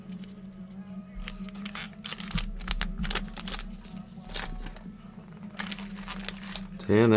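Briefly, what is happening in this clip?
Trading-card pack wrappers and plastic card holders being handled at a table: intermittent crinkling, tearing and clicking rustles over a low steady hum.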